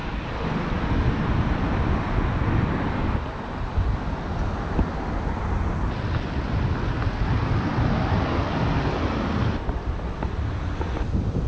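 Wind rushing over the microphone of a moving bicycle, mixed with the noise of car traffic passing close alongside. The noise changes abruptly several times.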